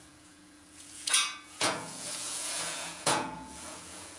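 Metal parts of a charcoal grill being handled: a short scrape, then two sharp metallic clanks about a second and a half apart, the second one ringing briefly.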